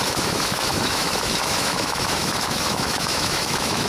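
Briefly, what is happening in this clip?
Steady rustling noise with many small crackles as a sled dog runs pulling a wheeled cart along a leaf-covered dirt trail, picked up by a camera on the dog's harness with its fur brushing against it.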